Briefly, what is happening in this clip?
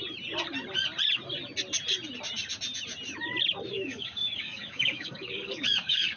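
Budgerigars chirping and squawking.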